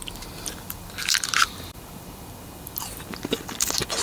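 A sharp, crunchy bite into a yogurt candy about a second in, followed by a brief flurry of crunching. After that come quieter, scattered mouth clicks of chewing close to the microphone.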